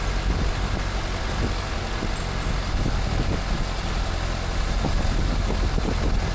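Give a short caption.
A jeep driving, heard from on board.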